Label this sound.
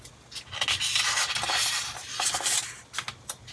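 magazine pages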